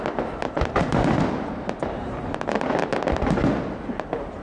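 Aerial fireworks bursting: a rapid, irregular string of sharp bangs and crackles over a continuous rumble, thickest about a second in and again around three seconds.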